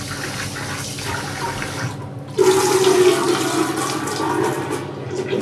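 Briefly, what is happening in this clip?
Tap water running into a steel bowl of rice and lentils as a hand swirls the grains to wash them.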